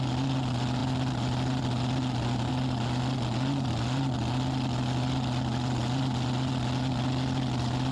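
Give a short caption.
Supercharged nitro V8 of a front-engine dragster idling steadily through open zoomie headers.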